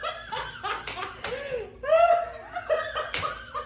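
A person laughing in short, high-pitched bursts, broken by a few sharp clicks, the loudest near the end.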